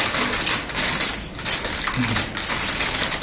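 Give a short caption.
Silver foil bag crinkling and crackling as it is crumpled and worked open by hand, in quick irregular rustles.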